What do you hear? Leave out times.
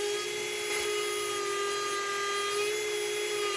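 Dremel 4000 rotary tool on a flex shaft running at high speed with a small sanding bit against a wooden carving: a steady high whine.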